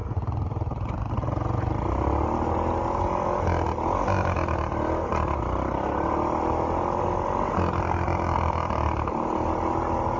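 Racing lawn mower engine revving up and running hard at racing speed. Its pitch climbs from about a second in, then holds high with small rises and dips, over a rough rumble from the ride.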